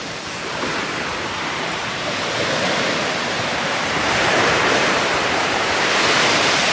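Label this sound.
ocean waves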